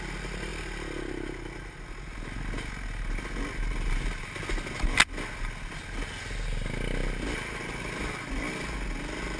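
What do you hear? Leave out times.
Dirt bike engine running and revving up and down while riding a rough trail, with clattering and scraping, and a couple of sharp knocks.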